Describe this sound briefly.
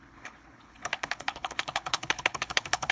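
Typing on a Tt eSports Commander mechanical-style gaming keyboard: fast runs of key clicks, broken by short pauses and scattered single key presses.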